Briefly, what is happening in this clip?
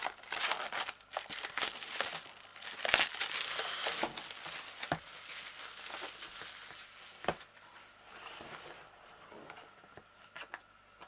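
Packaging crinkling and rustling as it is handled and unwrapped by hand, with scattered sharp clicks and taps.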